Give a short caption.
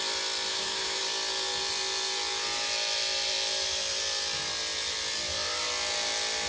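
Corded electric dog grooming clippers with a #10 blade running steadily as they shave a Shih-Tzu's face and head. The motor hum shifts slightly in pitch now and then.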